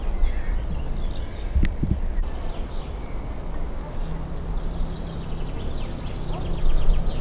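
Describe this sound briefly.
Footsteps of a hiker walking a woodland path.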